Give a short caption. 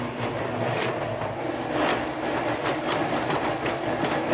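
Yanmar YB451 mini excavator running while it digs with its bucket.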